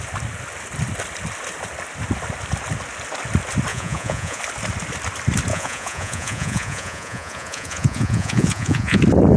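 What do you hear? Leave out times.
Shallow, rocky creek running steadily over stones, with irregular low rumbles now and then.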